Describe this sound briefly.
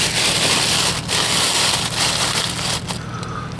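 Rummaging in a backpack: fabric rustling and plastic crinkling.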